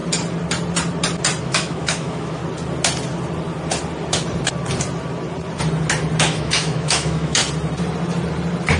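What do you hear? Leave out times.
Irregular sharp clicks and knocks of a knife and tuna meat being handled on a plastic cutting board, over a steady low hum.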